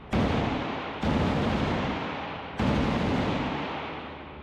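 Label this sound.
gunshot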